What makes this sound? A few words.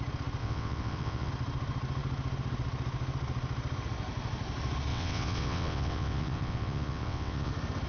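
motorcycle engine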